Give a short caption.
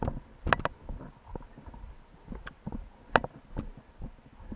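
Kick scooter rolling over a rough dirt trail: a steady low rumble of tyres on gravel and wind on the microphone, broken by sharp knocks and rattles as the scooter jolts over bumps.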